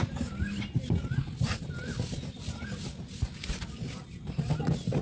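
A few sharp handling knocks, the loudest about half a second in, as a hand works at a plastic tank fitting and the camera is jostled. Behind them a short high chirp repeats about twice a second.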